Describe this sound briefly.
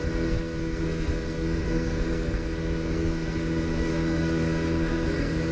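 Outboard motor on a small open boat running at a steady cruising speed, its pitch holding even, with water rushing along the hull.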